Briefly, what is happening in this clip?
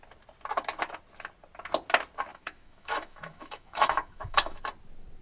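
Irregular bursts of small metallic clicks and rattles from a hitch bolt and its fish wire being handled at a hole in the car's frame rail, as a wooden clothespin is clipped onto the bolt.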